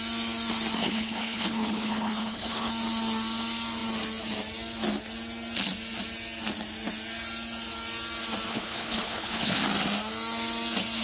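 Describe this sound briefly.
Wild Badger Power 40V brushed cordless string trimmer running at full speed with a steady high whine as its line cuts grass. The pitch sags and recovers several times as the line meets the grass.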